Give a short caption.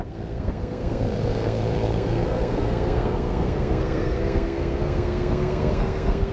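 Pit bike engine heard from on board, revving up and falling back over and over as the rider accelerates and slows for corners.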